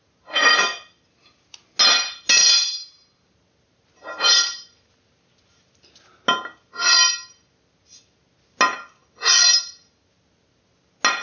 Sound effects > Other
Sword and Blade Sounds
Various swords scraping, clashing, clanging, falling.
clang, clatter, dagger, fall, knife, metal, scrape, steel, sword